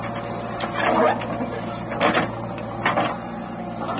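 JCB 3DX backhoe loader's diesel engine running with a steady hum while it works. Over it come a few short noisy rushes as loose soil is tipped from the front bucket into a steel tractor trolley.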